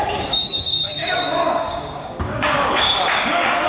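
Basketball bouncing on a hardwood gym floor, with voices chattering and echoing in a large gymnasium.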